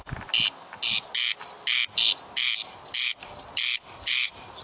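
Corn crake giving its rasping "crex crex" call: dry, harsh double rasps repeated about twice a second.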